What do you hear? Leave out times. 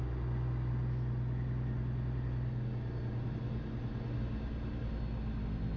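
Freightliner Classic XL semi truck's Detroit Diesel 12.7 engine running steadily.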